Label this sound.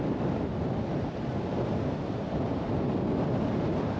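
car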